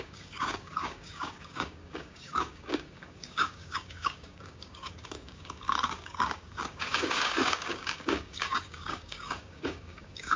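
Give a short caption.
Crushed ice crunched between the teeth.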